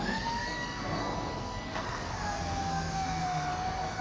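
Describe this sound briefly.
Steady high whine of a handheld power tool working on a steel ship hull. Its pitch wobbles, dipping and rising as the load changes, over a hissing background.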